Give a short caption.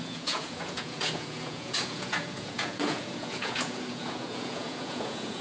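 Footsteps on a tile floor: light taps at about walking pace.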